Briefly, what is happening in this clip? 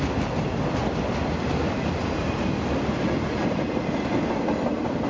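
Union Pacific freight train's autorack cars rolling past close by: a steady rumble of steel wheels on the rails with faint clicks.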